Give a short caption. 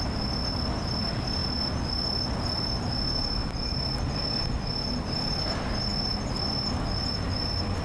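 Bell crickets (suzumushi) singing.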